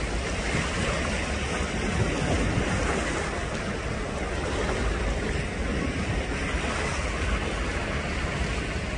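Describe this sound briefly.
Steady rushing noise of wind buffeting the microphone outdoors, with a strong low rumble and no distinct events.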